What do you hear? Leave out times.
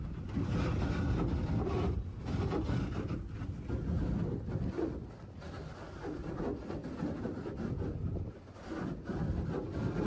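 Boat under way.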